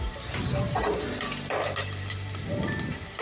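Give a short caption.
Metal spoon stirring blanched almonds in hot oil in a metal pot: irregular scrapes and knocks of the spoon on the pot over the sizzle of the frying almonds.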